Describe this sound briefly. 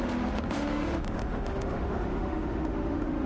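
2022 Yamaha Ténéré 700's 689 cc CP2 parallel-twin engine through an aftermarket Dominator GP1 exhaust, accelerating.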